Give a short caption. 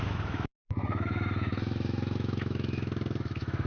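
Small motorcycle engine of a motorcycle-and-sidecar tricycle running and driving off, with a steady pulsing firing rhythm.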